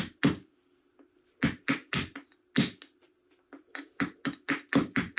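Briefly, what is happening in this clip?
Hatchet carving a small wooden blank held on a log chopping block.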